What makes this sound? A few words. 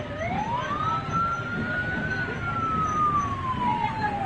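police siren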